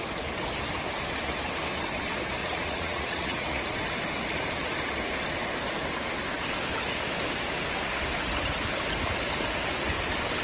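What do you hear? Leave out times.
Steady rushing of flowing creek water, with no distinct events.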